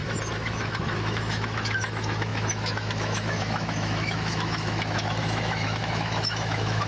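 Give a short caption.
Bulldozer diesel engine running steadily under work.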